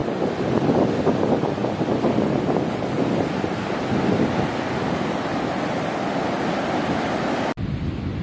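Ocean surf washing up on a sandy beach, with wind buffeting the microphone. Near the end it cuts suddenly to a quieter stretch of surf.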